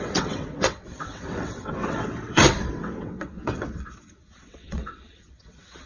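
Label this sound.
kitchen faucet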